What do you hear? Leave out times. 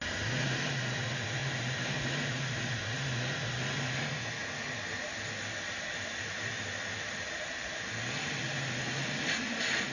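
Hair dryer blowing steadily and loudly onto a plastic container's price sticker, heating its glue so the label will peel off cleanly.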